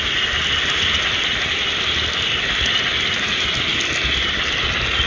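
HO scale model train running on the track close to the microphone: a steady rolling noise of small wheels on the rails, with no change in level.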